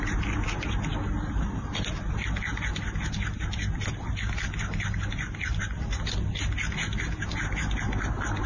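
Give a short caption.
A small pet rodent nibbling a piece of food held in its paws: faint, quick, irregular crisp clicks of gnawing and crunching.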